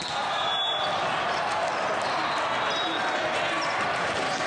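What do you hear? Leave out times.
Volleyball tournament hall ambience: a steady hubbub of many overlapping voices from players and spectators, with repeated thuds of volleyballs being struck and bounced. Short high whistle blasts sound several times, echoing around the large hall.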